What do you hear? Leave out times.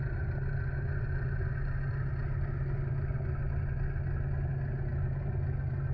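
Sound-equipped Bowser Baldwin AS616 diesel locomotive model playing a steady diesel engine drone as it moves an ore train.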